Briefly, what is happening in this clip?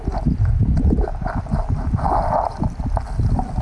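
Underwater sound from a submerged camera: a muffled low rumble of moving water with many small clicks and clatters of river gravel being fanned by hand across the bed.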